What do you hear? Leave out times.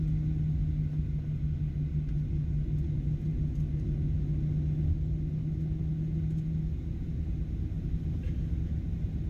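Cabin noise inside a Boeing airliner taxiing after landing.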